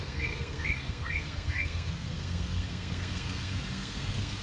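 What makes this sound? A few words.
bird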